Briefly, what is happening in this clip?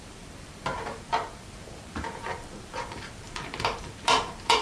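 Kitchen knife working pike fillet off the bones on a wooden cutting board.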